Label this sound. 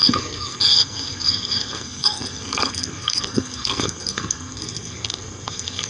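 spoon and bowl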